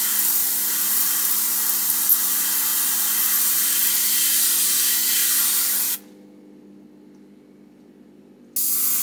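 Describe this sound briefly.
GAAHLERI 98D airbrush with a 0.5 mm nozzle spraying paint.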